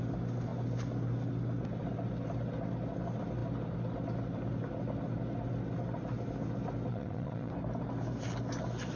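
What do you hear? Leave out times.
A steady low machine hum with a few faint overtones, holding at one pitch.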